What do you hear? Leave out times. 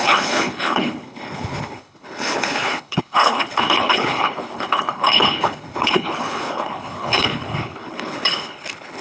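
Irregular metal clinks, knocks and scraping as the parts of a Monarch lathe's spindle clutch are worked loose and pulled off the shaft by hand.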